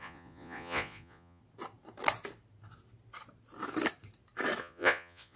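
Scissors cutting a thin food container: a series of separate short snips at an uneven pace.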